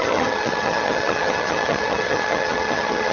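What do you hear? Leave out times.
Monoprice Maker Select 3D printer printing.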